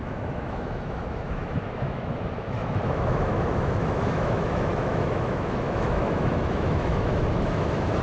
Beigan Township, Taiwan - sound of the waves
Sound of the waves
Zoom H6 +Rode NT4
13 October 2014, 17:46